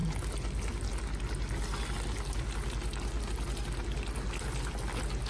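Pork belly humba simmering in a pot, its sauce cooked down to a little thick liquid, bubbling steadily, with a few faint scrapes and ticks of a spatula stirring the meat.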